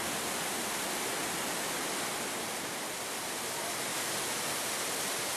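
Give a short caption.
Trümmelbach Falls, a glacial meltwater waterfall plunging through a narrow rock gorge, pouring in a dense, steady rush of white water.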